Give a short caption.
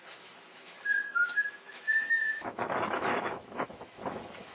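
A few short whistled notes, the last one gliding upward.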